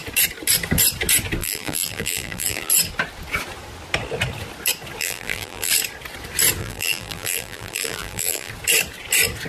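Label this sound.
ratchet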